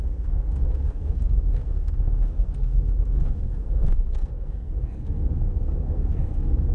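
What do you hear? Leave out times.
A car driving along a road: a steady low rumble of engine and tyre noise.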